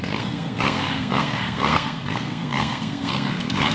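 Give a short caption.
Dirt bike engines running and revving hard in bursts, the pitch rising and falling repeatedly, as the bikes struggle up a slippery muddy climb.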